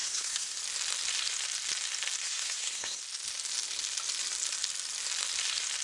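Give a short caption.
Pieces of battered pike sizzling as they fry in oil in a pan.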